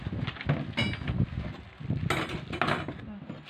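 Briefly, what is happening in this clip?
Packing materials of a burner stove being handled in its cardboard box: plastic and bubble wrap crinkling, cardboard scraping and light knocks, in a quick irregular run of clicks and rustles.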